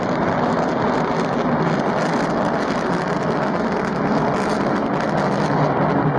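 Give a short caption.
Rockwell B-1B Lancer's four afterburning General Electric F101 turbofans at full takeoff power: a loud, steady jet noise as the bomber rolls and lifts off.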